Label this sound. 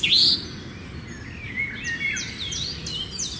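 bird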